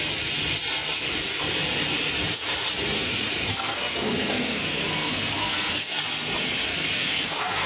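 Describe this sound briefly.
Salvador Superpush 250 automatic crosscut saw running with a steady hiss of machinery while its roller pusher feeds the timber, with a few brief knocks.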